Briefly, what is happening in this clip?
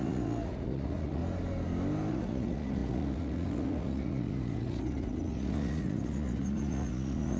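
ATV engine of the riding quad, revving up and easing off again and again as it accelerates and slows on a dirt track, its pitch rising and falling.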